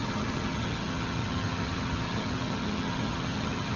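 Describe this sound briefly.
Fog machine running.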